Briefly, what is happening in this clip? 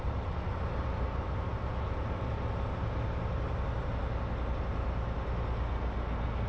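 Mack truck's diesel engine running steadily at low speed, with most of its sound low-pitched.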